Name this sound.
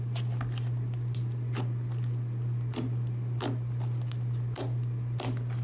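slime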